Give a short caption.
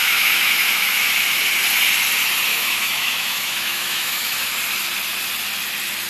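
Creamy mushroom sauce poured onto a hot cast-iron sizzler plate, hissing and sizzling as it hits the metal.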